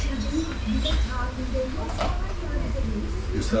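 Indistinct speech: people talking over a steady low rumble.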